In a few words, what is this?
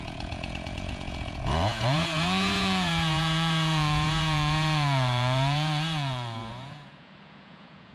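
chainsaw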